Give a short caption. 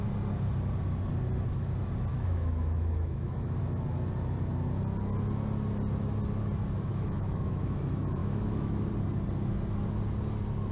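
ATV engine running steadily while riding, with a few brief small rises in pitch as the throttle is opened.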